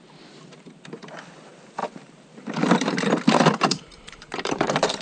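A wounded teal beating its wings while held in the hand, making a rapid clattering flutter in two loud bouts in the second half.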